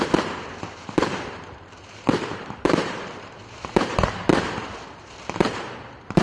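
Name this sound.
fireworks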